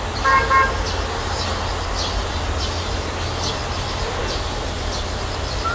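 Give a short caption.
Cicadas buzzing in a steady, high-pitched pulsing chorus over a steady low rumble.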